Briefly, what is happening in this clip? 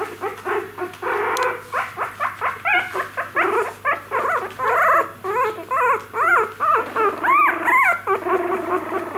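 A litter of young Jack Russell Terrier puppies whimpering and squealing: many short high cries overlapping in quick succession.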